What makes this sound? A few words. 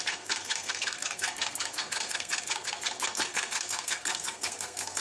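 egg beating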